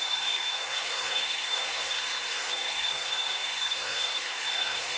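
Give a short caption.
Revlon One-Step hot-air dryer brush running continuously as it is pulled through hair: a steady rush of blown air with a constant high whine and a lower hum from its motor and fan.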